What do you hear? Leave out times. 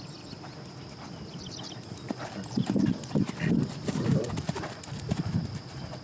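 Hooves of a Thoroughbred horse trotting on soft arena sand.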